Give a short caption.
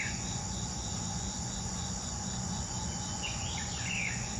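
Steady high buzzing of insects.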